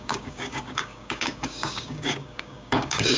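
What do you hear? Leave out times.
Plastic cross wrench clicking and rattling against a small lock nut and plastic wheel hub as the nut is turned onto a model car's front axle, in irregular bursts of light clicks.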